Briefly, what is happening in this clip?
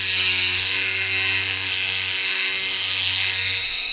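Electric hair trimmer buzzing steadily as it edges a hairline during a line-up haircut.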